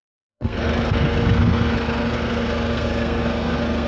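The engine of a truck-mounted furniture lift running steadily with a constant mechanical hum, starting about half a second in, with a few light knocks in the first second and a half.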